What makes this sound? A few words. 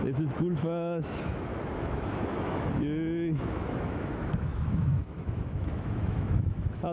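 wind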